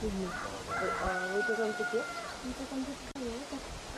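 A rooster crowing once, starting about a second in: one long, level, high call of about a second and a half, over people talking.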